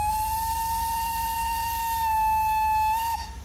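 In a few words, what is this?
steam whistle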